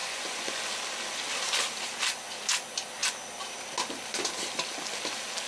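Shelled asari clams simmering in a thick, nearly reduced soy sauce, sugar and sake glaze. A steady hiss runs throughout, with a run of sharp bubble pops and crackles between about two and five seconds in, the loudest about four seconds in.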